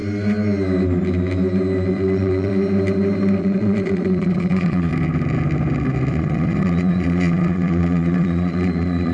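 Onboard sound of a DJI F450 quadcopter's electric motors and propellers whirring as it lifts off from the grass and flies. The pitch swings up and down about half a second in, then holds fairly steady, dipping slightly midway.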